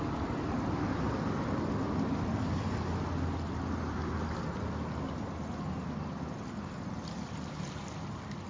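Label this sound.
engine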